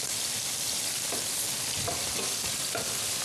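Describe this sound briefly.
Oil sizzling steadily as sliced onions in a steel pot and chicken pieces in a pan fry on a gas hob, with scattered light clicks and taps from stirring in the pot.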